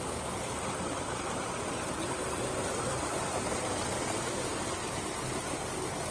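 Tubewell outlet pipe gushing a heavy stream of water into a concrete tank, a steady rush of splashing water.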